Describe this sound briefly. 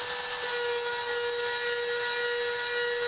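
CNC router spindle milling 5 mm aluminium sheet: a steady high-pitched whine with the hiss of the cutter working through the metal.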